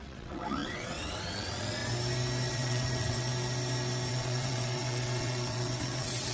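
Haas VF-6 vertical machining center's spindle spinning up about half a second in, its whine rising in pitch, then running steady at speed with a high whine over a low hum.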